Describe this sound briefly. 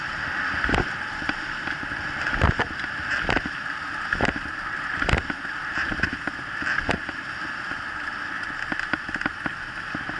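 Kick scooter rolling fast over a dirt trail: a steady rushing hiss of wind and tyres.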